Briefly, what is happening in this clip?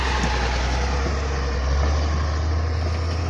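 Caterpillar motor grader's diesel engine running close by as the machine works over rocky fill.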